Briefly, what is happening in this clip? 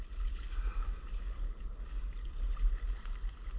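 Wind buffeting a camera microphone as a steady low rumble, over water lapping around a stand-up paddleboard on the sea.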